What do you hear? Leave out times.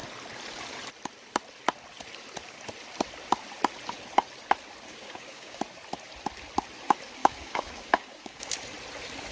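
Cleaver chopping on a thick wooden chopping board.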